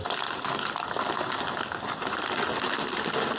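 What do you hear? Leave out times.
Potting soil being added to a cut-down cardboard milk carton, with a continuous crinkly crackling of soil and packaging being handled.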